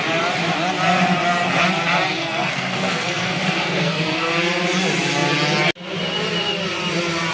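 Several two-stroke road-race motorcycles running hard together, their engines overlapping in many high, rising and falling whines as they rev through the gears. The sound breaks off sharply for an instant about five and a half seconds in, then resumes.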